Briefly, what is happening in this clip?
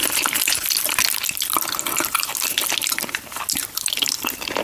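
Wet slurping and chewing of fettuccine in creamy white sauce: a continuous, loud run of sticky, smacking mouth sounds with no pause.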